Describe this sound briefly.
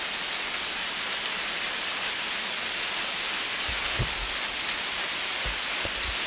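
Small waterfall cascading over rock ledges: a steady close rush of falling water.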